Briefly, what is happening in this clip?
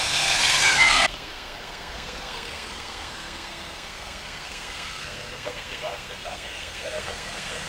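Jet engines of a climbing Garuda Indonesia Boeing 777 at takeoff power: loud jet noise with a whining tone that slowly falls in pitch.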